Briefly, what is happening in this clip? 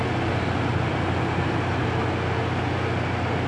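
Steam locomotive C58 363 working in a station yard: a steady low rumble and hiss.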